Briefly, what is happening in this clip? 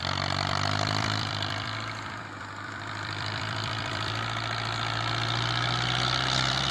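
Belarus 510 tractor's four-cylinder diesel engine running under load as it hauls a heavily loaded trolley, its steady note slowly rising in pitch.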